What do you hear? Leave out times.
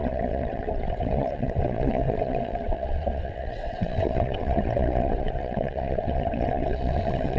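Underwater sound through a waterproof camera housing: a steady muffled rush and rumble of moving water.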